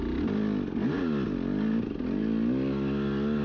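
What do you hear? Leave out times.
KTM 300 XC-W TPI two-stroke enduro engine being ridden hard, revving up and dropping back over and over.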